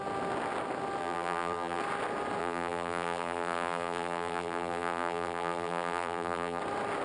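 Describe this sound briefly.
Motor and propeller of a 37-inch RC plane, recorded by its onboard camera in flight: a steady, pitched drone holding nearly the same note, with dips and rises in pitch now and then, over constant rushing wind noise.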